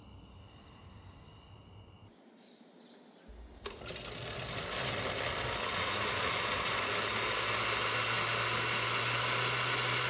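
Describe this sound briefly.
Countertop blender with a glass jar running, blending a thick red berry mixture.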